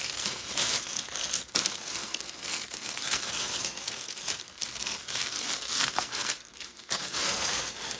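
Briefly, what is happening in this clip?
Clear cellophane gift wrap crinkling and rustling steadily and irregularly as it is handled and gathered around a basket.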